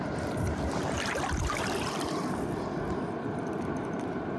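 Steady rush of river water, with a brief faint stir about one and a half seconds in.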